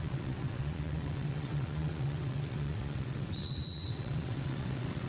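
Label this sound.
train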